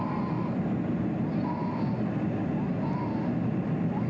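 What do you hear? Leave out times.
Steady, loud engine and airflow noise of a Boeing 747-400 climbing out at take-off power, heard from inside the passenger cabin.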